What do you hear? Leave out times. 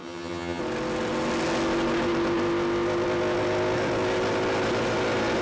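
A pack of small motorcycles riding together, their engines running hard in a loud, steady din.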